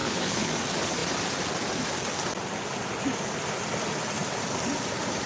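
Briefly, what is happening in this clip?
Water steadily splashing and rushing down a landscaped stone waterfall feature, spilling over tiers of rock into a pool.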